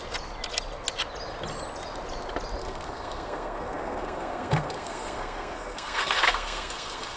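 Outdoor yard background noise with scattered clicks, a single knock about two-thirds of the way through and a short rustle near the end, over faint high bird chirps.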